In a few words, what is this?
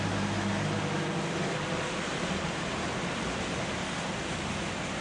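bus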